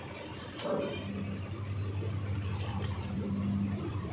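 Heavy machinery running with a steady low hum, which comes in just after a single loud knock about a second in.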